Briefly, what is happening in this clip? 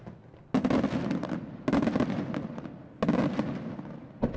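Aerial fireworks display.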